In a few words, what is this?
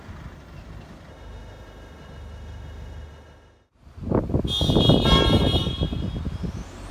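car horn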